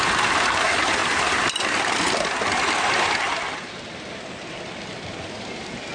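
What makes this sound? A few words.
miniature steam locomotive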